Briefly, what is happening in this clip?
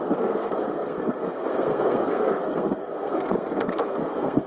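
Bicycle rolling along a tarmac cycle path: a steady noise of the tyres on the surface, with small knocks and rattles from the bike.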